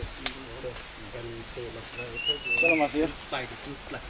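Insects chirping in short high pulses about twice a second over a steady high whine, with faint voices in the background.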